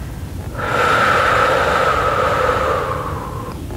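A woman's slow, deep breath out, airy and audible, starting about a second in and lasting about three seconds, sinking slightly in pitch as it fades.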